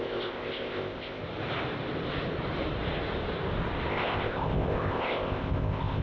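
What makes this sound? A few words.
jet engine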